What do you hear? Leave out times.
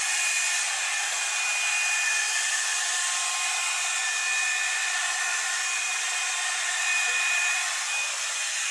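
Revlon One-Step Volumizer hot-air brush running on its low setting: a steady rush of air with a thin high whine from the motor, unbroken throughout.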